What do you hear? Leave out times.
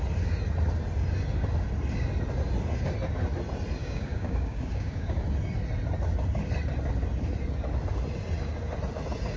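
Double-stack intermodal freight train rolling past: the steady rumble and clatter of well-car wheels on the rails, with some wheel squeal.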